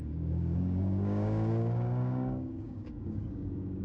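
Nissan Maxima's 3.5-litre V6 accelerating under load, heard from inside the cabin: the revs rise for about two and a half seconds, drop at an upshift of the six-speed manual about three seconds in, and then hold steady. It runs through the stock exhaust, which has a hole in it blown by flames and pops.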